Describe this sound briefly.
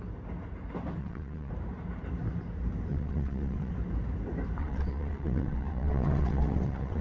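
Keio 8000 series electric train running, heard from behind the driver's cab: a steady mix of motor and wheel-on-rail noise.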